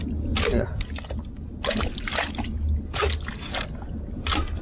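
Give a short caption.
Hand hoe chopping and scooping into wet tidal mud.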